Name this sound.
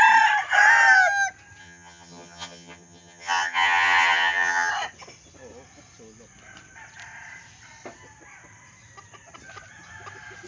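rooster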